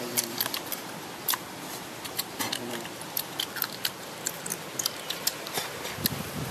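Shrimp shells being cracked and peeled by hand and bitten, with chewing and lip-smacking: irregular crisp clicks and crackles.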